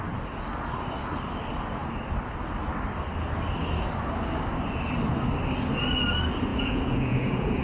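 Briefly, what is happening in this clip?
Road traffic: car engines and tyres running along a city street in a steady wash of noise.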